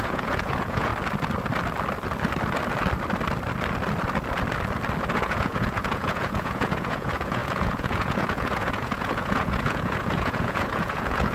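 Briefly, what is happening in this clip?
Steady rush of wind on the microphone and water noise from a small motorboat under way.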